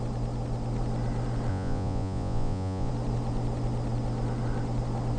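Computer cooling fans running with a steady low hum and a faint hiss.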